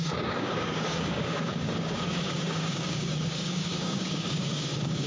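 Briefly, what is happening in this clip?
Heavy rain pouring down in strong wind: a dense, steady hiss over a low rumble.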